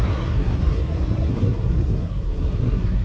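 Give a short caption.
Steady road and wind noise from a car being driven: a continuous low rumble with wind buffeting the microphone.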